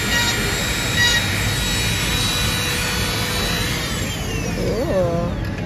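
Steady mechanical whirring hum, with a high whine that falls in pitch about four seconds in and a brief voice near the end.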